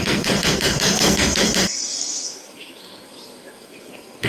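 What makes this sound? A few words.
stick tapping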